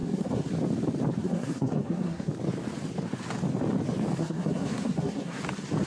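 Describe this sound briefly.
Wind buffeting the microphone of a camera carried downhill by a moving skier: a loud, low, gusty rush.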